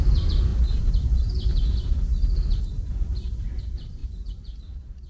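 Small birds chirping, short calls coming several times a second, over a low steady outdoor rumble; the whole sound fades out over the last couple of seconds.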